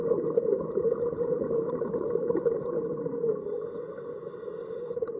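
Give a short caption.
Scuba diver breathing through a regulator underwater.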